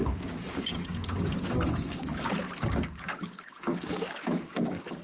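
Water splashing and sloshing as a drowned beaver held in a foothold trap is lifted out of shallow river water, with small knocks and rattles of the trap's metal and a louder knock at the very end.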